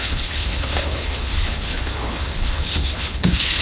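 Hands rubbing and pressing over a folded sheet of paper: a faint, steady swishing of palms on paper, spreading the wet paint inside the fold so it prints on both halves.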